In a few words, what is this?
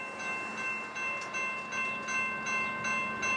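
railroad bell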